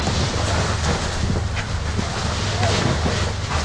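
Bedding and duvet rustling softly as a person shifts and sits up in bed, over a steady low hum of room tone.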